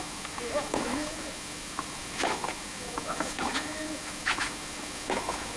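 Tennis rally: racquets striking the ball about five times, roughly one shot every second or so, with short grunts from the players on a few of the shots.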